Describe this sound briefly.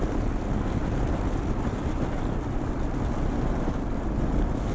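Steady rush of wind and wet-road noise from a Royal Enfield Himalayan motorcycle riding at highway speed in rain, with its single-cylinder engine running underneath.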